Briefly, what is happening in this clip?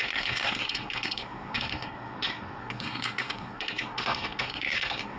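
Typing on a computer keyboard: quick runs of key clicks in irregular bursts, with short pauses between them.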